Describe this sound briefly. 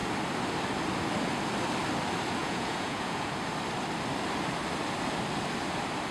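Seawater surging and foaming among rocks, a steady rushing surf.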